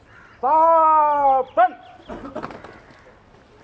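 A man's drawn-out shouted drill command: one long held call falling slightly in pitch, cut off by a short clipped syllable. A brief burst of shuffling and clicking noise follows.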